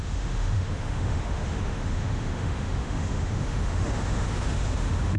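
Wind buffeting the microphone of a camera moving along with a rider on an electric unicycle: a steady rumbling rush, with street traffic underneath. The noise drops suddenly near the end, then picks up again.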